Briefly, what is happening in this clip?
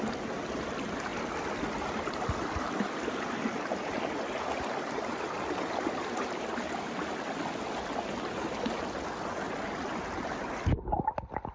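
Shallow river water rushing and gurgling over rocks close to the microphone, loud and steady.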